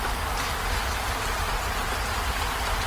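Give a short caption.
Steady rain falling: an even hiss with a low rumble underneath, unchanging throughout.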